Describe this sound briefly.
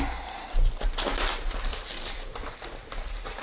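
Hands working a shrink-wrapped trading-card box: a run of quick scraping, snipping strokes.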